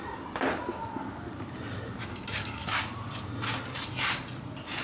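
A handful of small sharp clicks and taps, the loudest about half a second in, from a wire and a tiny circuit board being handled, over a faint low steady hum.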